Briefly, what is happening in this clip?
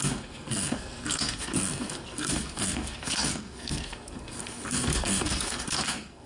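1/3-scale Parsell & Weed hit-and-miss model engine turned over by hand on its first start attempts: irregular mechanical clicking and clattering with a few sharper, louder cracks. The builder found its 6:1 compression ratio too high for it to run well.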